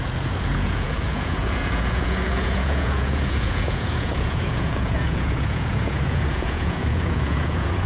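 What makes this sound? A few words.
city ambience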